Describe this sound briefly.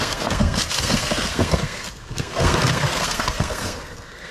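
Trash being rummaged through by hand in a dumpster: continuous rustling and clattering of debris, with many sharp knocks and bangs at irregular intervals as objects are shifted and dropped.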